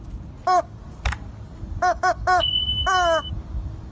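Rubber chicken squeezed in short squawks: one, then three quick ones about two seconds in, then a longer squawk that falls in pitch.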